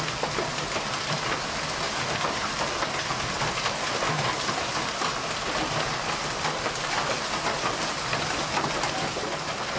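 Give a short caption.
Heavy hail, almost golf-ball size, pelting down in a dense, steady clatter of countless small impacts.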